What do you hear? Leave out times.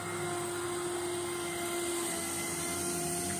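Sun Joe electric power rake (dethatcher) running.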